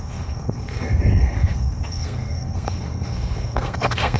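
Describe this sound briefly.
Insects trilling steadily at a high pitch with an even, rapid pulse, with soft footsteps on grass.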